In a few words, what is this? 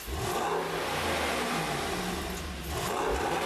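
car exhaust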